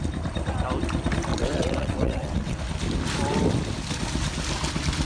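Small boat's engine running steadily under scattered voices, with water splashing near the end as fish are tipped from a bag over the side.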